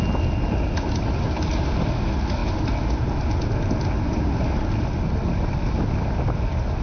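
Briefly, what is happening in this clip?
Wind buffeting the microphone of a camera on a moving ride along a trail: a steady, loud low rumble.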